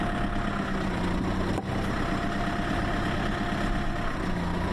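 Tractor diesel engine running steadily at idle, its pitch shifting slightly twice, with one sharp click about two seconds in.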